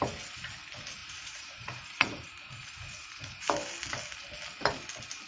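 Diced yam, mushrooms and dried prawns sizzling in oil in a steel wok while a wooden spatula stirs them. The spatula knocks and scrapes against the wok about four times, loudest about one and a half seconds in.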